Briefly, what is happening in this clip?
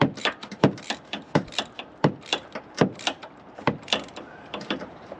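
Hand ratchet wrench clicking in quick runs as its handle is swung back and forth, tightening a nut on a suspension bolt.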